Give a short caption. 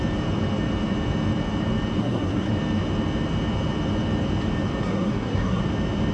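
Steady, loud machine noise: a constant drone with a steady high whine over it, unchanging throughout.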